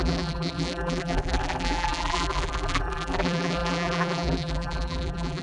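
FPV racing quadcopter's brushless motors and Dalprop Fold 5.1 folding propellers running under hard throttle changes: a whine that slides up and down in pitch over a rushing noise, with a thicker rush about halfway through.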